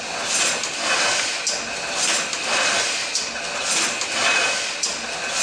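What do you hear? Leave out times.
Automatic platen letterpress printing press running, a steady rhythmic mechanical clatter of repeated sharp clacks as its gripper arms feed sheets through an impression.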